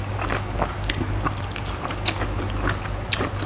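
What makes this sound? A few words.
chewing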